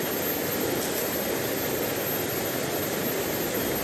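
Shallow stream rushing steadily over rocks and riffles, an even, unbroken wash of flowing water.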